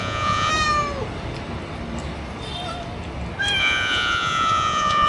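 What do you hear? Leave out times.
Kittens meowing, about nine calls in all, several of them long and drawn out with a falling pitch. A steady low hum runs underneath.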